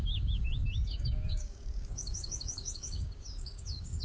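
Small songbirds singing: several quick series of short high downslurred chirps, then a fast high trill near the end, over a steady low rumbling noise.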